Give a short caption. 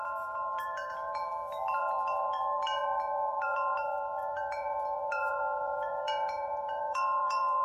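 Wind chimes tinkling.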